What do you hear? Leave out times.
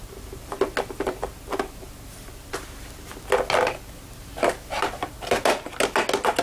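Plastic parts of a toy workbench clicking and knocking as they are handled, in irregular taps and clatters.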